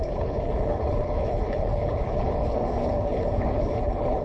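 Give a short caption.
Mountain bike ridden fast on a dry dirt track: steady wind buffeting on the action camera's microphone mixed with tyre rumble on the gravel, with a few sharp knocks.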